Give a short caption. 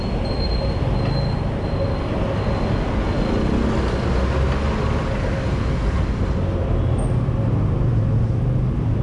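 Steady rush of wind and road noise while riding a bicycle along a city street among traffic.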